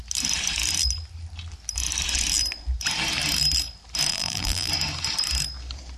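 Spinning reel being cranked in about five short bursts of whirring turns, stopping near the end, as line is reeled in with a hooked fish on.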